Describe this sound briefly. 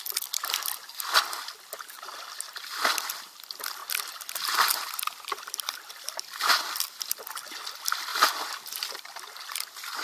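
Plastic bucket bailing muddy water from a shallow pool.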